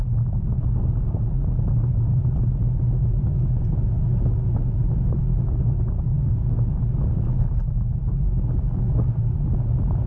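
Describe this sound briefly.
Wind buffeting the microphone of a camera riding along on a moving bicycle: a loud, steady low rumble.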